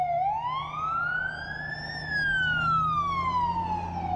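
Siren wailing: its pitch climbs smoothly for about two seconds, falls more slowly for a little over two seconds, then starts climbing again near the end, over a low steady hum.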